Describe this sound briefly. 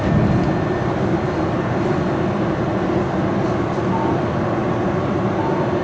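Tokyo Metro 05 series chopper-controlled subway car running, heard from inside the car.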